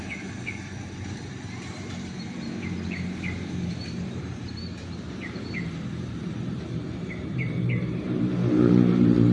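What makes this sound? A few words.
vehicle engine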